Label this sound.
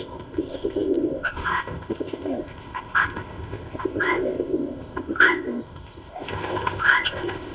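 guineafowl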